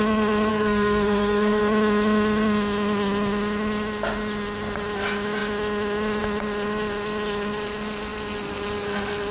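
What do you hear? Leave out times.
Honeybee flying and hovering, a steady buzz from its beating wings.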